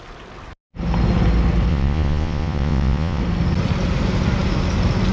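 A motorcycle engine running steadily while being ridden: a low, even drone that starts abruptly about a second in, after a brief faint quiet stretch.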